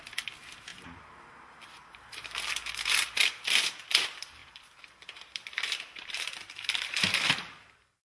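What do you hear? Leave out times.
Plastic medical packaging rustling and crinkling in irregular bursts as an IV giving set is unwrapped and laid onto a paper sterile field.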